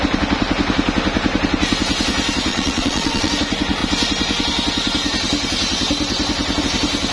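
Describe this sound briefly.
Homemade engine-driven circular sawmill running steadily, its large circular blade ripping planks lengthwise; the higher ripping noise of the cut comes and goes as boards are fed through.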